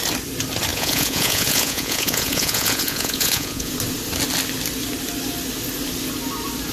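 Plastic zip-lock bag crinkling and crackling as garlic-ginger paste is broken off and squeezed out of it, over a soft sizzle of carrot strips frying in oil. The crinkling dies down a little past halfway, leaving the gentle sizzle.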